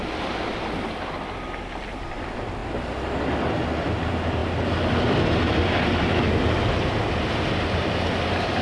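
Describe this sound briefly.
Volvo L180F wheel loader's diesel engine running under load as the machine grades a gravel surface, with a broad rumble and rattle of machine and gravel.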